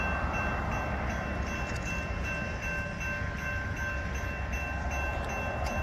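Railroad grade-crossing warning bell ringing in a fast, even repeat, about three strokes a second, while the crossing gates come down, over a steady low rumble.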